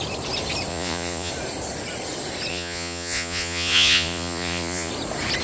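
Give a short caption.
Tropical rainforest ambience: a steady, high-pitched insect drone.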